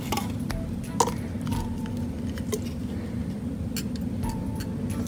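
Light clinks and taps as a glass snow globe and its decorative base are handled, with one sharper knock about a second in, over a low steady hum.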